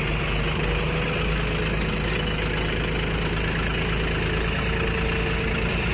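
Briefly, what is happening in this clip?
Tractor diesel engine, the John Deere 5310's three-cylinder, running steadily as the tractor works in deep mud.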